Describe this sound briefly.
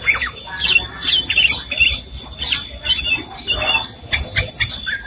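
Sooty-headed bulbul singing continuously: a rapid, varied string of short, sharp chirps and whistled notes. A faint steady high tone runs underneath.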